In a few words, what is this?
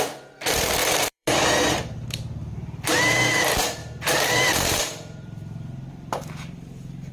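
impact driver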